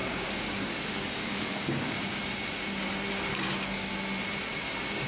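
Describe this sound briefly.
FİMAKSAN sawmill band saw machinery and carriage drives running with no cut under way: a steady whir with a constant low hum and a thin high whine, and a few faint knocks.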